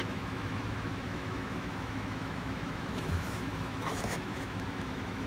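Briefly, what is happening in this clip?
Cardboard LEGO boxes being handled, with a few short taps and rustles, over a steady low background hum.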